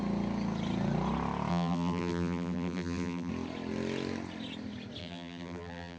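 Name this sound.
vehicle engine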